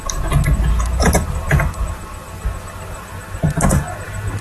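Typing on a computer keyboard: a scattered run of key clicks, with a few louder clicks about a second in and again near the four-second mark.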